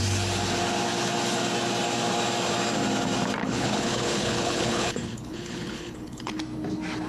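A steady rushing noise that cuts off abruptly about five seconds in. After it, a few light knocks of MDF panels being handled and set against each other.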